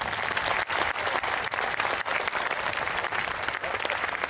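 Applause from a large crowd: dense, steady clapping with some sharper nearby claps standing out.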